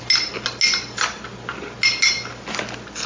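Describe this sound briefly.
Metal spoon clinking against a small white ceramic bowl of granola.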